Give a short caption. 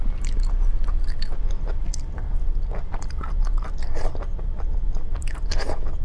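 Close-miked chewing and biting of squid, with many short wet clicks from the mouth and fingers, over a steady low hum.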